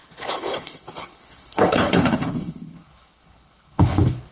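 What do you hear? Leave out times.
Metal driveshaft parts, the center support bearing and splined shaft, being handled and set down on a wooden workbench.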